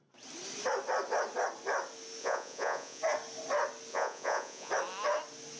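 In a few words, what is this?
dog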